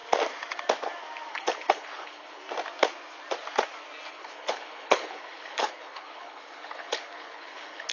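Slalom gate poles knocked aside by a skier: sharp, irregular clacks about every half second to a second, over the scrape of ski edges on hard snow.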